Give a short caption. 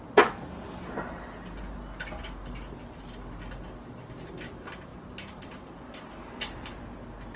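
Small irregular clicks and clinks of hands and parts being worked on a motorcycle's fuel tank and fuel line.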